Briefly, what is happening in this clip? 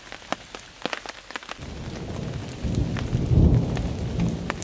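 Heavy rain falling through woodland trees, with many separate drops ticking on leaves.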